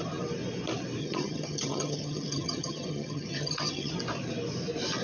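Plastic iced-tea bottle and cup being handled as the bottle is opened: a few sharp clicks and taps, the clearest about a second in and near four seconds, over a low room hum.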